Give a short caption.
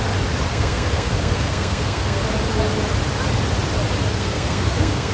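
Steady, even hiss of a garden misting system spraying fine water fog among the plants.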